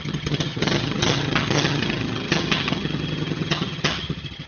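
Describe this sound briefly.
Briggs & Stratton 5 hp single-cylinder flathead engine running loudly on a bench.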